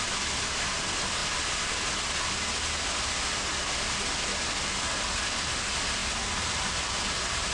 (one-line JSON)
{"title": "Binckhorstlaan, Den Haag - White Box", "date": "2012-02-06 18:25:00", "description": "A strange white box with a ventilation opening on both sides. Water seemed to be running inside.\nRecorded using a Senheiser ME66, Edirol R-44 and Rycote suspension & windshield kit.", "latitude": "52.06", "longitude": "4.34", "altitude": "2", "timezone": "Europe/Amsterdam"}